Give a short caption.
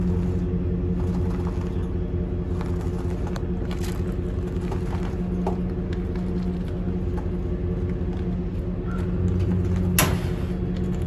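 Steady low hum of a running motor.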